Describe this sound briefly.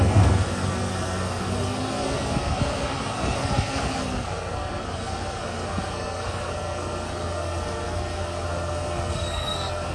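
Liebherr 974 Litronic crawler excavator's diesel engine running steadily as the machine crawls along a steel lowbed trailer deck.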